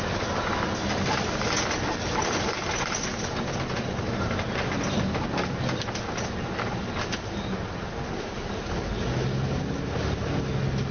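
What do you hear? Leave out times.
Moving bus heard from inside the cabin: the diesel engine and road noise run steadily, with constant small rattles and clicks from the bodywork.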